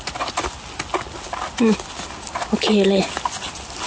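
Small knife scraping and trimming the base of a porcini mushroom stem: a few light clicks and scrapes in the first couple of seconds.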